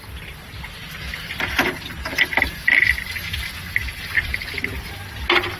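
A steady low rumble, as of the 1990s Suzuki Carry's engine idling, with a handful of sharp clicks and knocks of handling about one and a half, two, two and a half and five seconds in.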